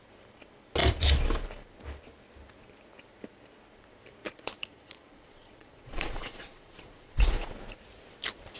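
Close-miked mouth sounds of eating crispy fried chicken: a few loud crunching bites, about a second in and again several times near the end, with small wet mouth clicks between.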